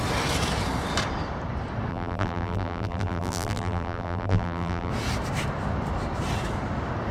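Flexible flashing tape (DuPont FlexWrap NF) crinkling and rustling in short spells as it is bent and pressed into the sill of the opening, with a single light knock about four and a half seconds in. A steady low rumble runs underneath and is the loudest sound.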